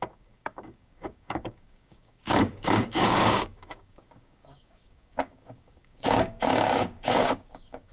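Cordless drill-driver running in two short bursts of about a second each, backing out the screws that hold the engine's airbox and intake. Light clicks and knocks of handling the tool and parts come between.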